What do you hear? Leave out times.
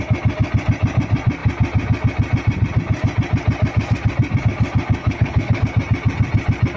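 Small outrigger fishing boat's engine running steadily: an even, rapid pulsing with a steady high whine above it.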